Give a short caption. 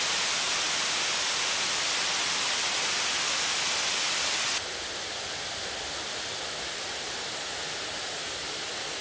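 Water cascading down the stepped stone spillway of a reservoir dam: a steady rushing hiss.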